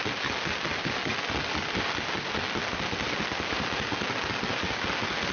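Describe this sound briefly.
Fireworks fired from the ground.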